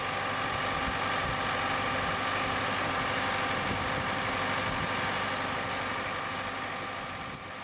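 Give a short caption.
Sonalika 90 hp tractor's diesel engine running steadily while pulling a plastic-mulch laying implement.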